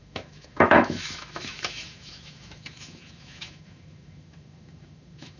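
Card stock being folded and pressed flat by hand on a tabletop, with one sharp knock a little over half a second in, then faint scattered taps and paper rustles.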